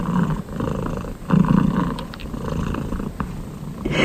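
Tabby cat purring faintly, the purr swelling and easing in waves about a second long with its breathing.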